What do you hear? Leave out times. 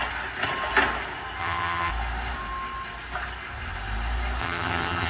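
A backhoe's diesel engine rumbles in repeated surges, with a few sharp knocks.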